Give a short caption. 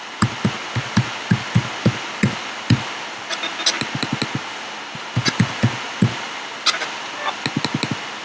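Typing on a computer keyboard: irregular key clicks in short runs with brief pauses.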